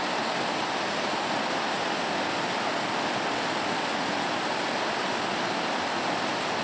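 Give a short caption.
Floodwater rushing and churning through a breach in a washed-out road bridge, a steady unbroken noise of fast-flowing water.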